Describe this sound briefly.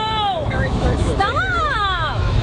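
People calling out in two drawn-out shouts, their pitch rising and falling, over a steady low rumble.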